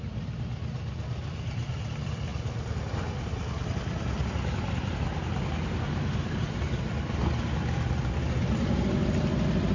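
A car driving past on the road, engine and tyres over a steady low traffic rumble that grows louder in the second half.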